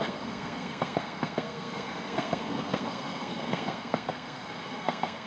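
Tank wagons of a freight train rolling past, the wheels giving sharp clacks over the rail joints, often in close pairs, over a steady rumble. The sound slowly fades as the last wagons pass.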